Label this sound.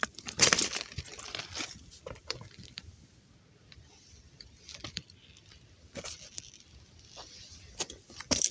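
footsteps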